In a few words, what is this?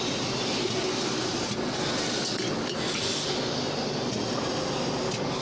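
pad printing machine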